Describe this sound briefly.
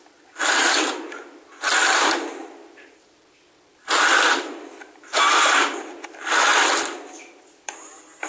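Toy excavator's small electric gear motors whirring in start-stop bursts as the boom and bucket move.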